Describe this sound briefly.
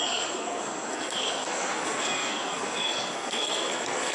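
Insects chirping in a nature ambience.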